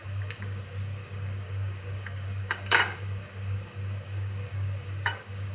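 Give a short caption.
A kitchen knife clicking and scraping against a ceramic plate as it cuts down through a slab of sohan halwa: a scattering of short sharp clicks.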